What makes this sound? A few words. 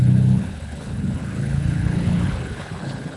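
vehicle engine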